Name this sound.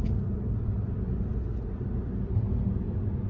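car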